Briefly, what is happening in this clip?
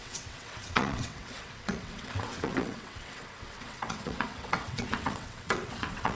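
Wooden spoon stirring and scraping rice through a spiced tomato paste in a stainless steel pot, in irregular strokes, with the paste sizzling on the heat underneath. This is the rice being coated in the paste before the water goes in.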